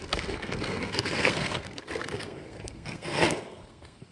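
Crinkling and rustling in uneven bursts for about three and a half seconds, then dying away to faint background.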